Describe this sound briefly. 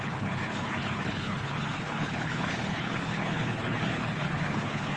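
Sonalika DI-50 RX tractor's diesel engine running steadily at low speed, heard close up from the driver's seat as the tractor moves along.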